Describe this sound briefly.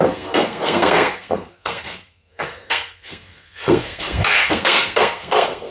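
Hockey stick shooting a puck on a concrete floor: several sharp cracks of blade on puck and puck hitting the net and backstop, each with a short echo.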